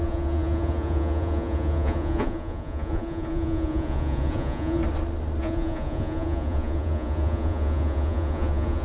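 Kobelco SK160 excavator's diesel engine and hydraulics running steadily under digging load, heard from inside the cab: a constant low hum with a steady higher tone over it, and a knock about two seconds in.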